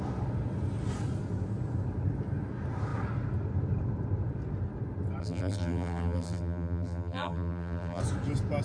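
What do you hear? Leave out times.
Steady low rumble of road and engine noise heard from inside a moving car's cabin.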